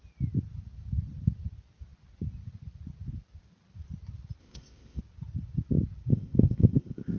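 Wind buffeting the microphone: an irregular low rumble that comes in gusts, stronger towards the end.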